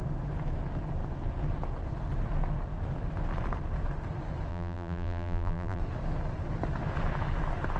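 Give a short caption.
Wind rushing over the microphone of a bicycle-mounted camera while riding: a steady, loud low rumble with a hiss above it, swelling briefly now and then.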